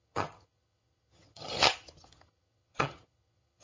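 Crystal Visions tarot deck being shuffled by hand: about four short rustling bursts of cards sliding against each other, the strongest just before two seconds and about three seconds in.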